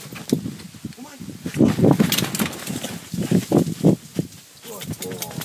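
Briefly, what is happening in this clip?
Low, indistinct talking in several short spells.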